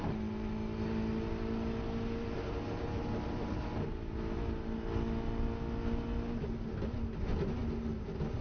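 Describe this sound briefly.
Caterham 420R's four-cylinder Ford Duratec engine running hard at racing speed, its pitch climbing and breaking off at each gear change, with wind rushing over the open cockpit.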